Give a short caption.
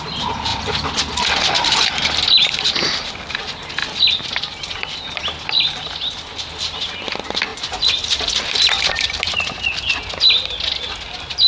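Birds chirping and calling over and over in short high notes, with a lower run of repeated notes beneath them, broken by scattered sharp clicks and rustles.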